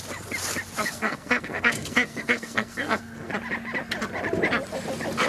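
A small flock of ducks quacking, many short calls coming close together and overlapping.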